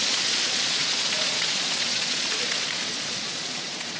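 Audience applause after a point in an arena, slowly dying away.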